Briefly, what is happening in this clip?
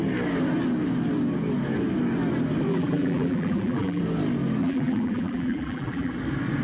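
Several winged sprint car engines racing around the oval together.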